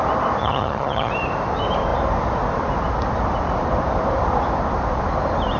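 A songbird sings a short phrase of high, quickly sweeping notes about a second in, and starts the same phrase again near the end. Under it runs a steady background rumble.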